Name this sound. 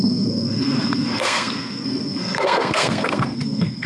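hatchet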